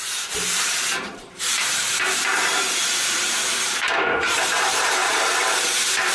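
Steady rasping scrape of a cleaning rod working inside a boiler's fire tubes, clearing soot and scale. It comes in long stretches, broken briefly about one and a half seconds in and again about four seconds in.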